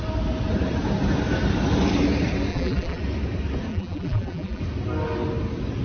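Freight train passing close by: steady rumble and clatter of double-stack intermodal well cars rolling on the rails. The tail of a locomotive horn fades out at the start, and a short horn blast sounds about five seconds in.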